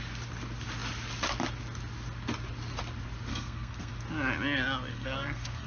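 Small objects being handled and sorted, with two sharp clicks or knocks about one and a half seconds in and again a second later, over a steady low hum. A few words are murmured near the end.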